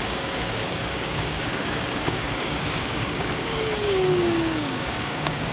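Robot vacuums running in a balloon-filled play pen, a steady whirring hum under a constant rush of wind noise, with a brief falling tone about four seconds in.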